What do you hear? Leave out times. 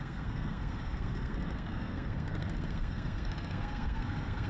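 Rice combine harvester's diesel engine running steadily as the machine drives through the crop.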